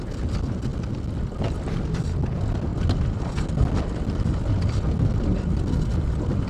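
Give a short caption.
Steady rumble of a wheeled pet trailer rolling over pavement.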